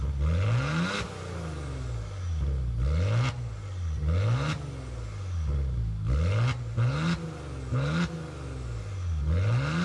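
2018 Maserati Levante's engine revved again and again through its quad exhaust: about eight throttle blips, each climbing in pitch and falling back to idle.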